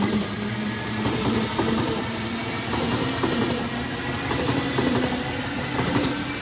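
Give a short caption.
Double-deck electric suburban train moving past along the platform, its traction motors giving a whine that climbs in pitch as it gathers speed.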